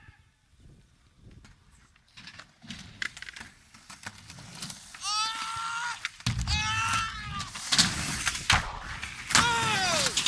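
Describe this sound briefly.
Skateboard rolling on concrete with repeated clacks and knocks of the board.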